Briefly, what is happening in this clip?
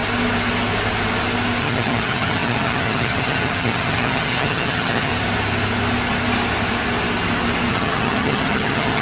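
Steady mechanical hum: a low droning tone with a fainter higher one over an even hiss.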